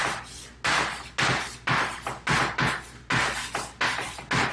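Chalk writing on a chalkboard: a quick run of short taps and scratches, about two or three a second, one for each stroke of the letters.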